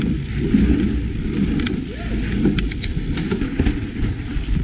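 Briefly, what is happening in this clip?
Lapierre Zesty mountain bike ridden along a dirt trail: tyres rolling and the bike rattling and clicking over bumps, under a low rumble of wind and tyre noise on the camera microphone.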